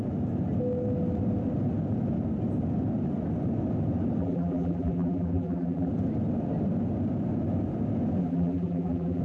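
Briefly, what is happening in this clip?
Cabin noise of an Airbus A319 climbing out just after takeoff: a loud, steady rush of the jet engines at climb power and the airflow, heard from a seat by the wing.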